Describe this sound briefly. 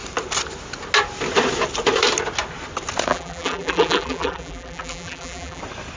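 Zips being pulled open and fabric rustling as gear is unpacked from a backpack.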